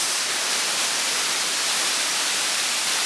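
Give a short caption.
Water pouring down the stepped stone face of a dam spillway: a loud, steady rushing hiss that does not change.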